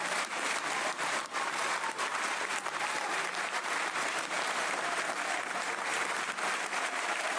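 Football crowd applauding in a stadium stand, many hands clapping at once, with sharp individual claps close by.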